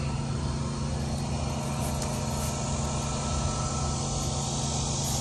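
A motor running steadily with an even low hum.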